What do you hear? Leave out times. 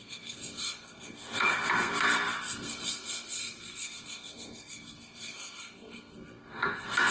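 Fine-tooth file draw filing a steel part clamped in a bench vise: short runs of rasping back-and-forth strokes with pauses between, the finishing stage that leaves a flat surface with a fine, even finish.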